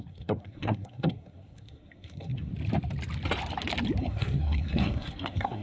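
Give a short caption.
Longline being hauled in hand over hand over the boat's edge.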